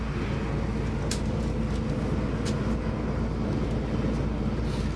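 Passenger ferry's engine running steadily underway: a constant low drone and hum with the rush of the moving hull, heard from inside the cabin. Two short sharp clicks cut in, about a second and a half apart.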